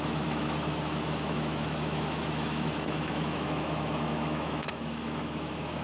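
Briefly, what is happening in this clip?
Steady mechanical drone with a constant low hum, from heavy machinery running on the rooftop.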